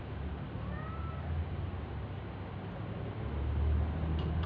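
A domestic cat meows once, briefly, about half a second in, a thin short call. A steady low hum runs underneath and grows louder near the end.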